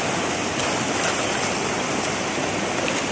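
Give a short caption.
Fast-flowing river rushing past over rapids: a steady, even wash of water noise.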